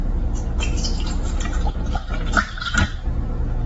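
Water poured from a plastic bottle into clear plastic cups, splashing and trickling unevenly for about two seconds, with small plastic clicks.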